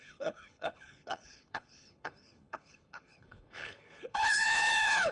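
Sharp knocks, about two or three a second at uneven spacing, as hands strike the arms of a makeshift wooden training dummy. Near the end comes one loud high-pitched yell, held about a second and dropping as it stops.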